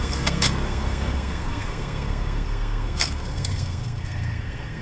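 Engine oil dipstick being pushed back into its metal tube, giving a few light clicks, over a low steady rumble.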